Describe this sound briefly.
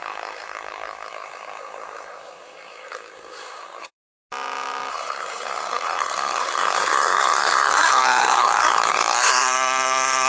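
Engine of a radio-controlled model airplane in flight. Its whine rises and falls in pitch as the plane circles.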